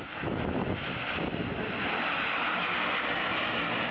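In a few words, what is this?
aircraft engine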